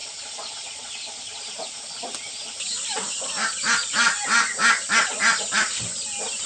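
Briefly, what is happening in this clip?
Chickens clucking in scattered short calls.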